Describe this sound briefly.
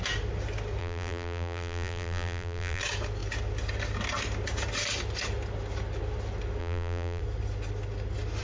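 Cardboard and paper tablet packaging being handled: scattered taps, clicks and short scrapes as the box inserts and the accessory box are lifted out, over a faint steady low hum.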